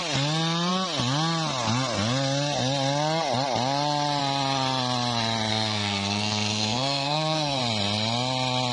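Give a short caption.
Stihl two-stroke chainsaw at full throttle cutting into the base of a standing teak trunk.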